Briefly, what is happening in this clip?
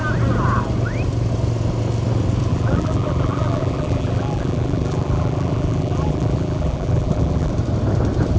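Motorcycle engines running steadily alongside racing bullock carts, with men shouting over them.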